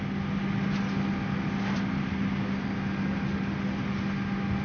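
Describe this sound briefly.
Steady low hum of an airliner cabin's ventilation, with faint steady whining tones above it and scattered light knocks.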